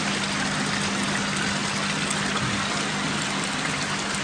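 Steady rush and trickle of water flowing into an aquaculture fish tank, over a steady low hum.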